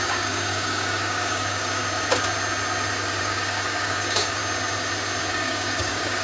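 Steady hum and whir of a 3D printer running in the background, with two brief clicks a couple of seconds apart.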